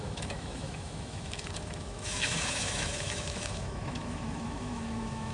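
Steinbock Boss LE20 electric forklift driving and turning, its electric drive giving a steady whine, with a burst of hiss lasting about a second and a half around the middle.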